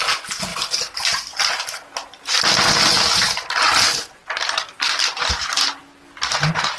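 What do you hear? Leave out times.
Wrapped Eclairs toffees pouring out of a plastic packet onto silver paper plates, with wrappers crinkling and candies pattering onto the plates in a series of bursts.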